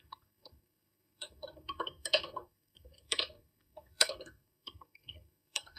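Computer keyboard keys clicking in short, irregular runs of keystrokes as code is typed, a few faint taps at first, then quicker bursts from about one and a half seconds in.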